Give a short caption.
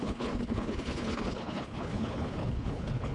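BR Standard Class 9F 2-10-0 steam locomotive No. 92212 working a train towards and past the listener.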